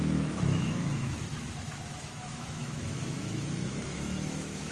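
A motor vehicle's engine running close by, loudest at the start and easing off over the first two seconds, over a steady even hiss.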